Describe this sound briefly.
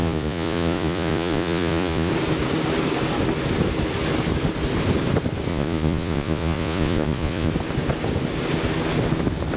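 Motorboat engine running steadily at cruising speed, a constant drone, with wind rushing over the microphone and water noise from the moving hull.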